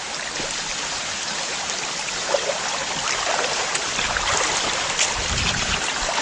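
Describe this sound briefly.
Stream water running steadily over a shallow riffle.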